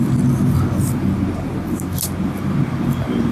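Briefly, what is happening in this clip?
Metal extraction instruments clicking as they are handled, sharp and short.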